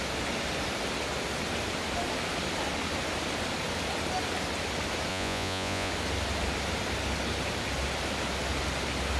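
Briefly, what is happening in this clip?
Steady rushing of a river's flowing water, an even hiss with no pauses.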